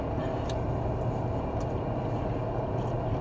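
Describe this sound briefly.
Steady hum of a parked car idling, heard from inside the cabin. Small clicks of a plastic spoon against a paper tray and chewing run over it as corn is eaten.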